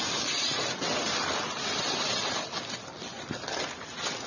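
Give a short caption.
Thin clear plastic sheet crinkling and rustling in uneven swells as puppies move and tug on it over paving.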